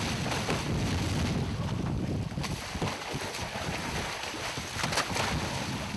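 Wind buffeting the microphone over churning, splashing water as a freshly speared halibut thrashes at the surface against the boat's hull. A few sharp slaps of water stand out, the clearest about five seconds in.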